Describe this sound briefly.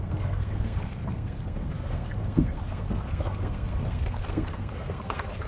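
Water sloshing and splashing against a kayak's hull as a snook held by a lip grip is towed alongside, over a steady low rumble.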